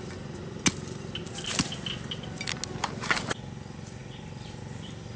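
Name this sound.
knocks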